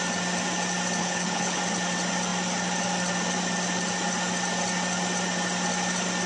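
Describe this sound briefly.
Electric stand mixer running at high speed, its wire whisk beating egg whites in a stainless steel bowl for Italian meringue. The motor gives a steady hum and whine that never changes.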